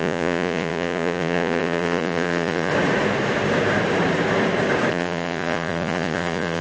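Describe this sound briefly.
JR West 321 series electric train running on the rails.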